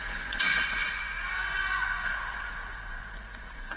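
Ice hockey skates scraping and gliding on rink ice, with one sharp clack from the play around the net about half a second in.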